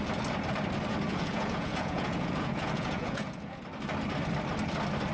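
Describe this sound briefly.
New Holland Fiat 480 tractor's three-cylinder diesel engine running steadily.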